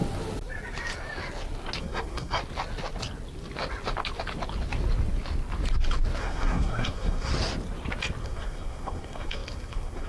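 Close-up mouth sounds of a person eating mutton biryani by hand: chewing with many small wet smacks and clicks, and a breath about two-thirds of the way in. A single low thump, the loudest sound, comes about six seconds in.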